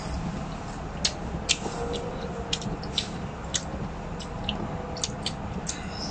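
Seaweed snack being chewed close to the microphone: faint, irregular small crunches and mouth clicks.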